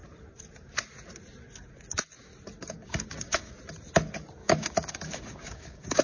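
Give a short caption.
Coiled plastic garden hose being handled and its cable tie cut: a run of irregular plastic clicks, crackles and knocks.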